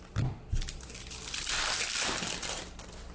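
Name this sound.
foil pack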